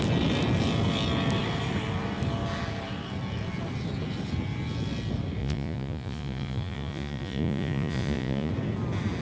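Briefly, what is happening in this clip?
Classic Austin Mini race cars running flat out in a pack.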